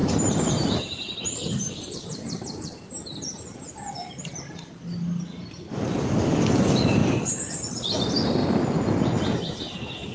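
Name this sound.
birds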